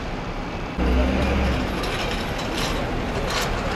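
Engine of a double-decker bus pulling away and approaching, its low drone rising abruptly about half a second in, with short clicking and hissing sounds in the second half.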